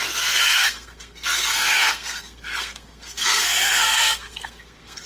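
A multitool's sheep's foot knife blade slicing through a sheet of printer paper in three long hissing strokes and a shorter one near the end. This is a paper-cutting test of the blade's untouched factory edge.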